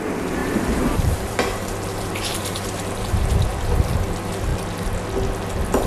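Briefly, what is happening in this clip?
Thick chicken curry gravy sizzling and simmering at a low level in a non-stick kadai, with a wooden spatula stirring through it and giving a couple of light taps against the pan.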